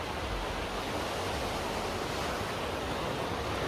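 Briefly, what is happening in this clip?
Small ocean waves breaking and washing up a sandy beach.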